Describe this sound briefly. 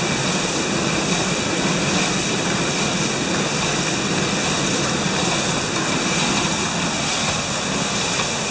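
Water rushing and splashing steadily as it pours down from the flume and wheel of a water-powered sawmill.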